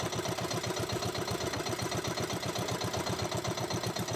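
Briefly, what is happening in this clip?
Small outrigger fishing boat's engine running steadily, a fast even chugging that stays the same throughout.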